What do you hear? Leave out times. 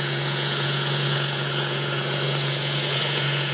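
International 1066 farm tractor's diesel engine running flat out under heavy load as it drags a pulling sled, with a high whine that climbs steadily in pitch.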